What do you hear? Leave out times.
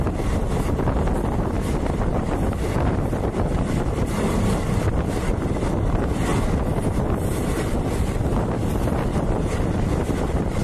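Passenger train running at speed, heard from an open coach doorway: steady wind and running noise.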